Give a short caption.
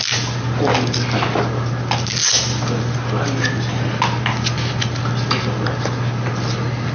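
Hook-and-loop (Velcro) wrist wraps being torn open and pressed shut.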